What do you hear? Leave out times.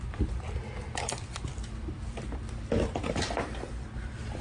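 A few scattered light knocks and clicks over low room hum.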